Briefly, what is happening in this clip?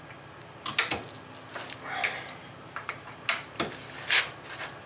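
Scattered metallic clinks and short scrapes of hand tools, a socket and a long breaker bar, being worked on a car's front axle nut at the wheel hub.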